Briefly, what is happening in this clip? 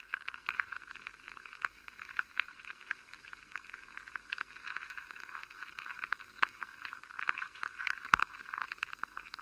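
Rice weevil larvae chewing inside grains of soft wheat, heard through a vibration pickup: a dense, continuous crackle of tiny scrapes and clicks over a steady hiss, with now and then a louder click. The sound is the sign of a hidden infestation in grain that looks undamaged.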